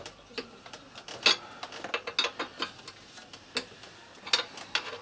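Ratchet wrench clicking in irregular short runs, with sharp metal clicks, as the cylinder head nuts are tightened down.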